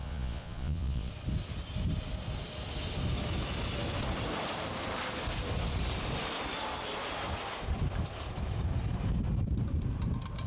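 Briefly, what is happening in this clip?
Jet noise from a British Airways Boeing 777's twin engines as it comes in to land, with a deep rumble throughout.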